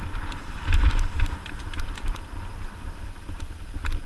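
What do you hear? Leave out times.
Mountain bike ridden fast along a dirt trail, heard from a camera on the bike or rider: a fluctuating low rumble of wind on the microphone and tyres on the ground, with frequent short knocks and rattles from the bike going over bumps.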